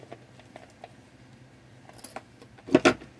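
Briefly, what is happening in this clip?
Small handling noises on a tabletop as tools and wooden model-kit parts are picked up and set down: a few light taps and clicks.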